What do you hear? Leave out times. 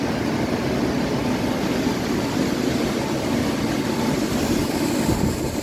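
Steady rumbling drone of a large underground train-station concourse, mostly ventilation and machinery noise, with irregular low buffeting on the microphone.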